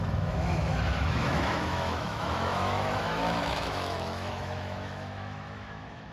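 A 1967 Plymouth Barracuda drag car with a 440 cubic-inch big-block V8 and a second car launching off the start line at full throttle, the engines rising in pitch as they pull away. The sound fades steadily as the cars run off down the track.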